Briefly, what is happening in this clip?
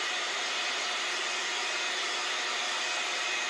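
iTeraCare THz Health Blower running steadily, the hair-dryer-like rush of its fan and air flow close to the microphone.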